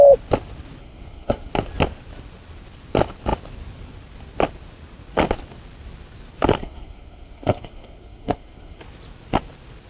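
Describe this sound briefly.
Two spotted doves fighting on the ground, with about fifteen sharp, irregular wing slaps and flaps.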